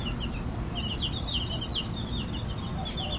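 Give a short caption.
A brood of baby chicks peeping continuously in quick, short, high chirps, over a steady low background rumble.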